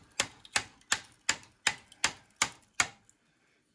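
Hammer blows on a flat screwdriver being driven as a punch into a generator's steel field frame: about nine sharp metallic strikes in a steady rhythm, a little over two a second, stopping about three seconds in.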